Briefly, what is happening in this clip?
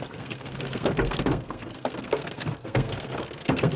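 Hailstones pelting a car's roof and windshield, heard from inside the cabin.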